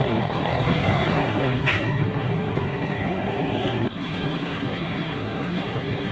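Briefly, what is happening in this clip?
Busy street traffic, mostly motorcycle engines running and passing, as a steady, continuous noise.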